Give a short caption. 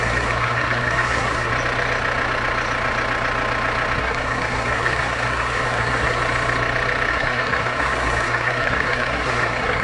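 Massey Ferguson 5600-series tractor's diesel engine running steadily, heard close up from the loader.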